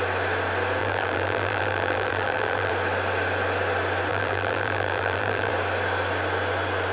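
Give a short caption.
Electric oil centrifuge running steadily at speed while spinning crude sunflower oil clean, a low hum under an even whirring noise.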